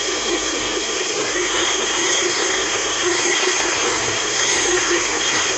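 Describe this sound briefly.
Electric coffee grinder running steadily as it grinds roasted coffee beans.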